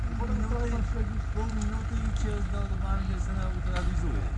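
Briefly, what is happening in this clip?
Wind rumbling steadily on the microphone, with faint distant voices now and then.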